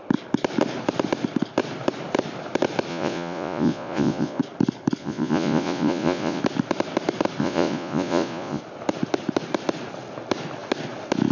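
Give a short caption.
A 412-shot compound fireworks cake firing in rapid succession: a dense, unbroken volley of launches and bursts.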